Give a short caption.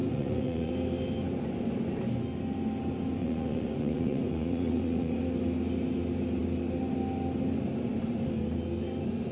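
Volvo excavator's diesel engine running steadily as the boom and bucket move, with steady humming tones that swell and fade.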